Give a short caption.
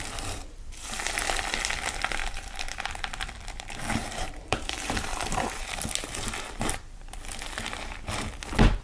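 Slime being kneaded, squeezed and poked by hand: a continuous run of crackling, crinkling pops and squishes, including foam-bead slime.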